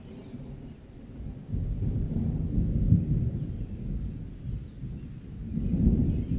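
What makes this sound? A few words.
thunder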